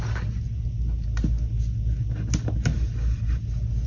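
Paper sticker sheets and stickers being handled: a few faint ticks and taps over a steady low hum.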